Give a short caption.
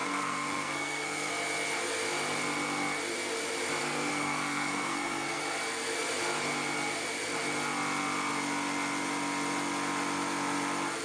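Corded jigsaw starting up and cutting a handle opening through the top panel of a speaker box. The motor runs loud and steady, its pitch dipping and shifting a little as the blade bites into the panel.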